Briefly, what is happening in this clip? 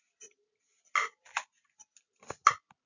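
A metal utensil stirring dry bhel puri mix of puffed rice and sev in a steel bowl: short irregular bursts of scraping, rustling and clinking against the bowl, with pauses between strokes.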